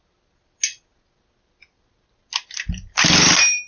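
A cordless impact driver runs in one short burst of rapid hammering, under a second long, near the end. It is undoing the clutch on a Husqvarna 455 Rancher chainsaw's crankshaft. A sharp click about a second in and a few light clicks come before it.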